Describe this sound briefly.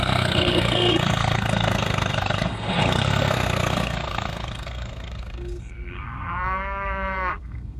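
A motor runs with a steady noisy drone.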